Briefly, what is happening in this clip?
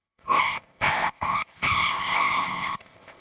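Tyre-screech skid as a motorcycle brakes to a stop: three short squeals.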